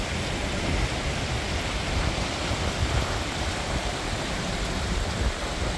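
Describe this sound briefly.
Steady rushing of a mountain stream cascading over rocks, with an uneven low rumble of wind on the microphone.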